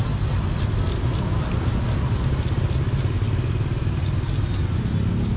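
Steady low engine rumble of motorbike traffic, with light clicks and clatter now and then.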